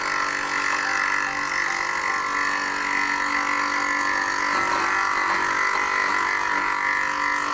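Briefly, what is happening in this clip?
Small milling machine running.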